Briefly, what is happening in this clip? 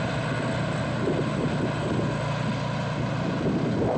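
Supakorn Hi-Tech rice combine harvester running steadily while cutting and threshing rice: a loud, continuous diesel engine and machinery drone, with a thin high whine above it that wavers slowly in pitch.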